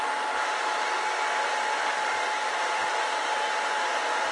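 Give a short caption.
Steady rushing hiss of water running into a spill-containment unit and filling its deploying bladder, with a thin constant whine underneath.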